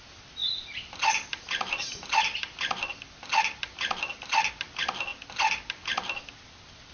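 Miniature model hand pump's handle being worked up and down by hand, giving a sharp click on each stroke, about two a second, alternating louder and softer. The clicking stops about six seconds in.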